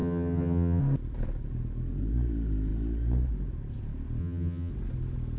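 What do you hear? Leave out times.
Kawasaki ZX-14R's inline-four engine with an Akrapovic exhaust running under way. The note holds steady for stretches and shifts pitch up and down several times as the revs change.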